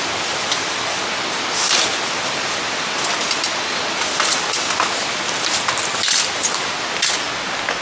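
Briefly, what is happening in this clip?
Irregular light clicks and knocks, a dozen or so.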